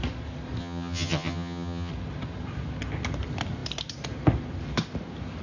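Rolling carry-on suitcase being handled, with irregular sharp clicks and knocks from its handle and wheels, the loudest nearly four and a half seconds in, over a steady background rumble.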